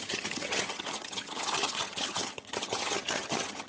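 Packaging of a cross-stitch kit's embroidery threads crinkling as it is handled: a dense, continuous crackle.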